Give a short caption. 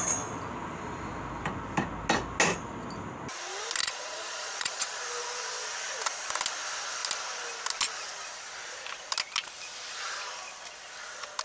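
Irregular sharp metal clicks and clinks at a steel Paramo bench vise as pulled pallet nails are handled and set between its jaws and the vise handle is worked.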